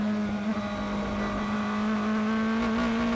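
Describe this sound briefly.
Onboard sound of an FIA Formula Two car's turbocharged 1.8-litre four-cylinder engine at racing speed, its note holding near-steady with small steps in pitch at gear changes.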